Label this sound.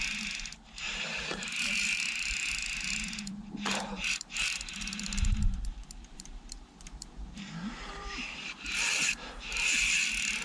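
fishing reel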